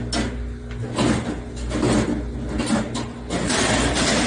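Several short knocks and rattles of a wire rabbit cage, with the loudest clatter about three and a half seconds in.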